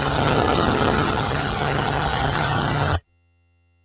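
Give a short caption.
Lifted mud-bogging pickup truck's engine running steadily at low revs.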